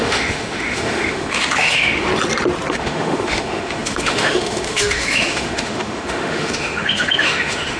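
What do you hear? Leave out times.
Wild birds chirping: a run of short repeated chirps with several louder clusters of calls.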